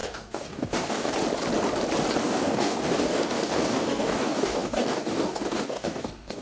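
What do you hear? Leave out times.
A seated gathering clapping with cupped hands.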